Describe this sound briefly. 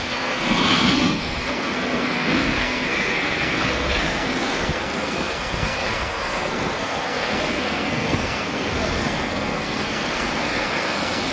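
Steady rush of wind on the microphone, with skis sliding and scraping over packed snow during a downhill run.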